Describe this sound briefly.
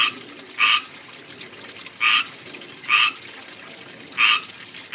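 Frogs calling with short, loud chirps, often two in quick succession, over the steady trickle and splash of a small pond fountain.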